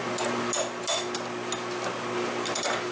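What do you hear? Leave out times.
Several light metallic clinks and taps, spread irregularly, as a small metal bracket is handled and set against the jaws of a bench vise. A steady low hum runs underneath.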